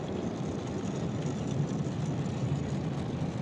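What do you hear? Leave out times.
Water jets of an automatic car wash spraying over the car, heard from inside the closed cabin as a loud, steady rushing.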